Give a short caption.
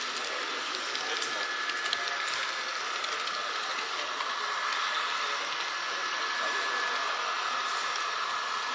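Indistinct chatter of people in a large hall, over a steady whirring whine from the small electric motor and wheels of the H0 model train carrying the camera.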